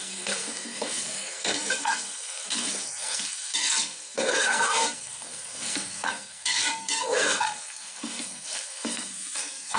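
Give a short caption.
Metal spatula scraping and stirring prawn masala in an aluminium pressure cooker, over a steady sizzle of frying.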